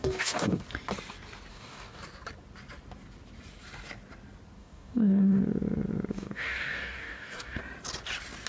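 Light handling of card at a paper cutting machine: scattered soft taps and clicks as the sheet is positioned and measured. About four and a half seconds in there is a short low hum from the woman's voice, followed by a faint sliding rustle.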